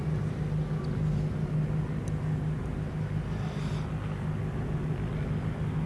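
Light single-engine propeller plane landing, its piston engine and propeller giving a steady, even drone.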